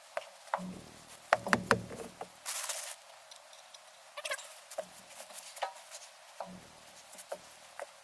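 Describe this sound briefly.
Irregular clunks and knocks of a heavy steel truck wheel and tire being rocked and shifted on the hub.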